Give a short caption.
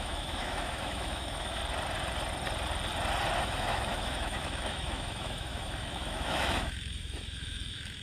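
Ground spinner firework (chakri) spinning and hissing.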